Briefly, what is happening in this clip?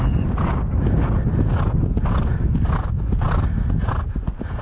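Thoroughbred gelding galloping on grass.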